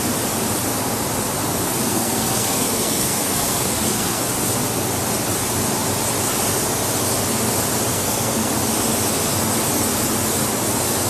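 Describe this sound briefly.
Steady hiss of compressed air through a gravity-feed spray gun laying clear coat, over the even hum of the paint booth's ventilation.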